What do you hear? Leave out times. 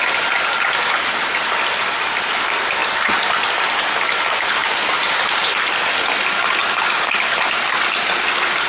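A cat licking and chewing a wet treat from a raised ceramic bowl.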